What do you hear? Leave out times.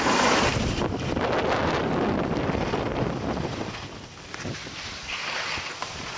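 Wind buffeting the camera microphone and skis hissing on packed snow during a downhill run.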